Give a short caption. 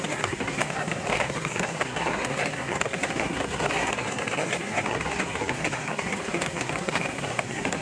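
Gyrocopter engine and propeller running at a steady cruise in flight, a constant drone with a steady low hum, heard from the open cockpit with wind rushing over the microphone.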